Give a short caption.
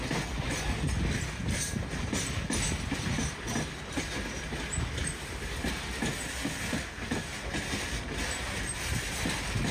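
A train running past, with its wheels clattering over the rail joints.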